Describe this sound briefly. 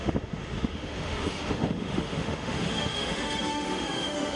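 Class 232 diesel locomotive running past close by with a heavy engine rumble and a pitched whine that falls slightly as it passes.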